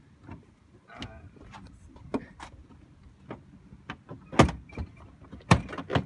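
Plastic trunk trim on a car being worked loose and pulled out by hand: scattered clicks and light knocks, then three sharp, louder knocks in the last two seconds.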